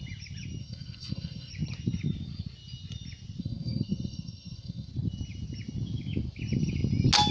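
A scoped air rifle fires once about seven seconds in: a sharp crack with a short ring, then at once a second, fainter click. Before the shot, faint high whistling calls over a low rustling noise.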